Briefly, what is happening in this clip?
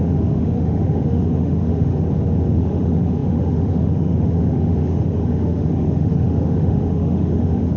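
Steady drone of a high-wing turboprop airliner's engines and propellers heard inside the cabin, on final approach and over the runway threshold to landing.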